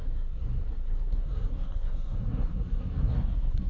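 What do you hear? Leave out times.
A car's steady low rumble of engine and road noise, heard from inside the cabin.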